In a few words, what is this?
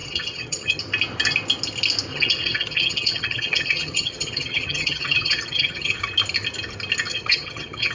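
coffee dripping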